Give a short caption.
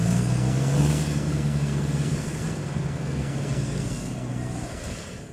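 A farm tractor's engine working hard in the mud, its wheels spinning without climbing out.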